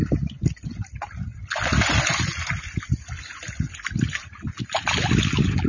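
Shallow seawater splashing and sloshing as a man wades and a speared stingray thrashes at the surface, with irregular low thumps throughout.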